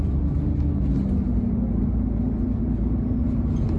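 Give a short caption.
City bus engine and drivetrain running, heard from inside the passenger cabin.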